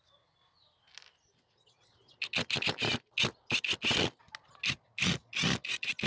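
Hand screwdriver driving a screw through the metal base plate of a dowel-cutting tool into a wooden workbench. It makes a quick, uneven series of scraping strokes, about three a second, that starts about two and a half seconds in.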